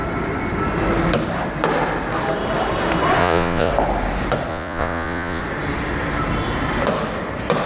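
Several sharp, irregularly spaced taps and clicks of a hand or stylus on an interactive touchscreen as pen colours are picked from the on-screen palette, over steady room noise.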